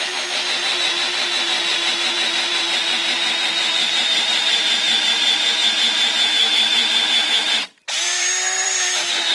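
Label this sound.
drill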